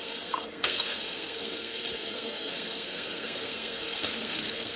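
Lift-start TIG welding arc at low current (about 35 A) on 0.8 mm car-body sheet steel: a faint, steady sizzling hiss with a light hum.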